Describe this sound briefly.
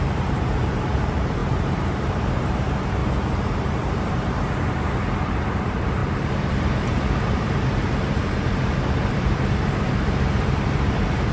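Steady drone of running ship's machinery: a constant low hum under an even hiss, unchanging throughout.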